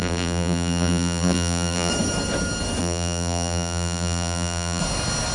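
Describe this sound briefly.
Freight cars of a Norfolk Southern manifest train rolling past close by: a steady rumble of steel wheels on rail, broken by many sharp clicks and clacks.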